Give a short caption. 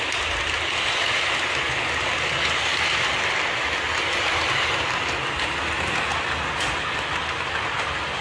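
Model train of Roco SBB EW IV passenger coaches running on model track.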